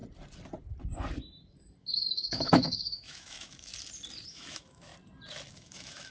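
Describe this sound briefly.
Plastic packaging and a cardboard box rustling and crinkling as an inflatable ring is unpacked.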